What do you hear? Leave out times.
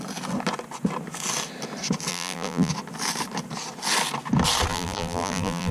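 A cardboard card-game deck box being opened by hand, with scraping, crinkling and crackling from the flaps and the wrapping inside.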